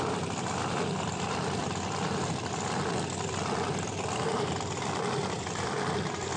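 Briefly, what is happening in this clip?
Drag-race car engine idling.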